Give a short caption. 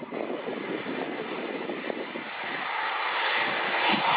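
Boeing 767-300 freighter's jet engines at taxi power.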